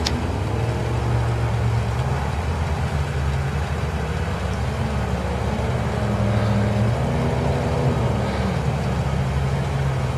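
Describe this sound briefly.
Outboard motor on a Hydrostream performance boat running at speed.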